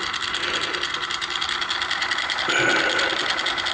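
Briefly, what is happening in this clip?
Pioneer CT-F900 cassette deck transport running in play with no cassette loaded, the capstan motor turning the take-up spindle through the newly fitted idler tire.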